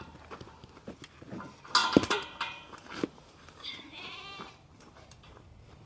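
Steel pipe pen gate and panels clanking and ringing as they are knocked, loudest about two seconds in. About three and a half seconds in, a sheep bleats briefly.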